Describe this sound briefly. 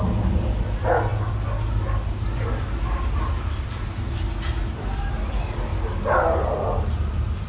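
Crickets chirping in a steady, evenly pulsed high trill over a low rumble.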